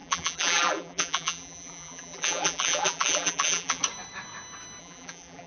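Cadillac CTS starter solenoid clicking on a drained battery as the key is turned: a sharp burst under a second in, a few single clicks, then a fast chatter of clicks from about two and a half to four seconds in, over a thin steady tone. The engine does not crank or start; the owner puts the flat battery down to the headlights having been left on.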